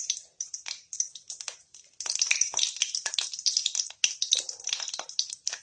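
Cumin seeds sizzling and crackling in hot oil, the sign the oil is hot enough for tempering. The popping is sparse at first and becomes a denser crackle from about two seconds in.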